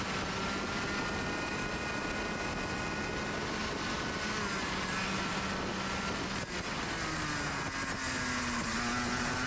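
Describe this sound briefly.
Racing kart engine heard from on board, revving up and down through corners.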